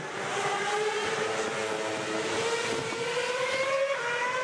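Fireworks spectators cheering with a long, held 'woo' whose pitch rises slowly, other voices joining in near the start.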